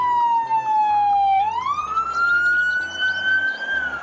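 Police car siren on a slow wail: one long tone falling in pitch, rising again about one and a half seconds in, and starting to fall once more near the end.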